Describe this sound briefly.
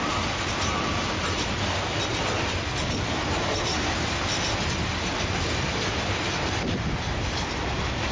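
Loaded coal hopper cars of a freight train rolling by: a steady rumble of steel wheels on rail with repeated clacks over rail joints.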